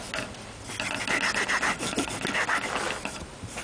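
A strip of soft cloth rubbed quickly back and forth against a clarinet body and around its metal key posts. A few light ticks come first, then about two seconds of rapid rubbing strokes. This is the ragging that cleans buffing dirt off the posts and body.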